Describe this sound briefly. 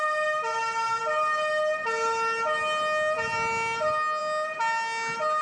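Compressed-air two-tone Martinshorn on a German fire engine, alternating steadily between a low and a high note.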